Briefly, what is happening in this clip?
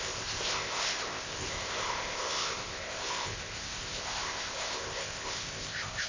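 Pressure-washer spray hitting the screens of a pool screen enclosure: a steady hiss of water with a low hum underneath.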